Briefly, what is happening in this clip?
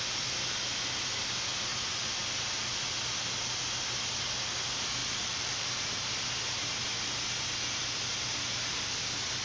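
Plasma cutting torch on a motorised orbital pipe-cutting carriage, cutting through a 10-inch steel pipe: a loud, steady hiss with a low hum underneath.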